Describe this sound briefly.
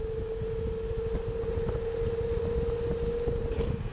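Kaabo Skywalker 10H electric scooter's 800 W rear hub motor whining at a steady pitch while riding at speed, over wind buffeting the microphone and road rumble.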